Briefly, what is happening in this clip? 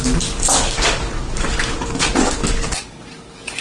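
People walking through a hallway, with muffled voices and a steady low rumble of camera handling.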